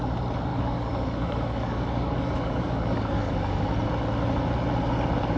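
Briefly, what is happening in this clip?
Motor vehicle engine running with a steady low hum as the vehicle slowly approaches, growing gradually louder.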